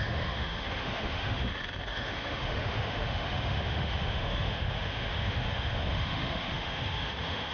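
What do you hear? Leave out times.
Radio-controlled car running flat out, heard from its onboard FPV camera: a steady high motor whine over a loud rumble of wind and ground noise, starting abruptly and holding without a break.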